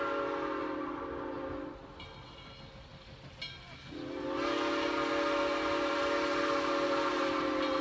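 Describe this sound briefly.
Steam locomotive whistle sounding the grade-crossing signal: two long blasts, one short, one long.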